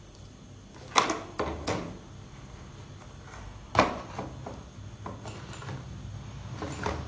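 Small hard plastic knocks and clicks as a clear plastic vial is handled and set down in a plastic tub: a few sharp taps, the loudest about four seconds in.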